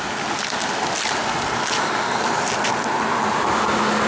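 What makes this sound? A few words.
car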